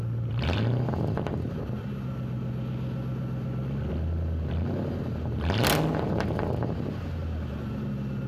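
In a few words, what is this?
car exhaust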